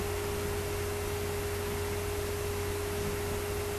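A steady pure tone held at one mid-low pitch, unchanging, with a low hum beneath it.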